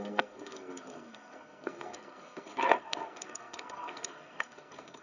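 Steel threaded screw of a rusty C-clamp being turned through its welded-on nut with a wrench: faint metallic scraping and ticking of the threads, with a sharper click about two and a half seconds in.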